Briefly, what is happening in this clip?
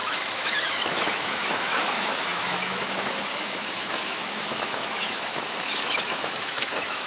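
Street sound picked up by an action camera's built-in microphone while walking: a steady crackling hiss of rustle and handling noise with scattered small clicks.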